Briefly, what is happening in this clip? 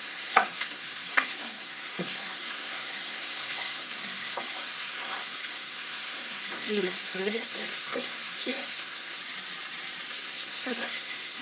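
Diced potatoes and onions frying in a pan with a steady sizzle while being stirred with a spoon.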